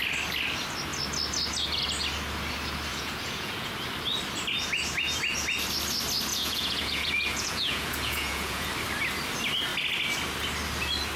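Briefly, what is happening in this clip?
Small songbirds singing in woodland: many short phrases of rapid, repeated chirps and trills, overlapping through the whole stretch. A faint low rumble comes and goes underneath.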